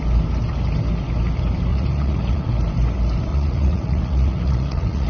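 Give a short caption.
Steady low outdoor background rumble with a faint high hiss; no distinct bites, clicks or knocks stand out.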